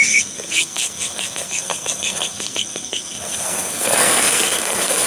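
Night insects, crickets, chirring steadily, with scattered small clicks and rustles in the grass and a breathy rustling hiss near the end.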